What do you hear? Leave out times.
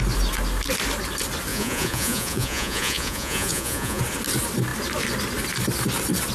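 Spatula scraping thick royal icing (whipped egg white and icing sugar) around a stainless steel bowl and into a plastic zip-lock bag, with many small clicks and taps of utensil on bowl and bag.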